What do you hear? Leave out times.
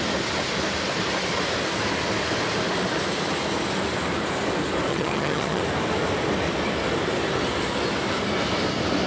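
Freight train cars rolling past, wheels clicking and clacking over the rail joints.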